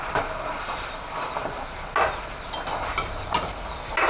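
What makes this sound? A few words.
rooster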